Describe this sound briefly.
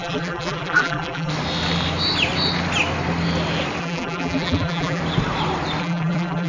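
Outboard motor on a small bay boat running at idle as the boat moves slowly, a steady low hum.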